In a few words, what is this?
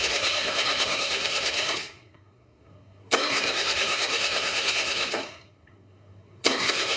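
scooter starter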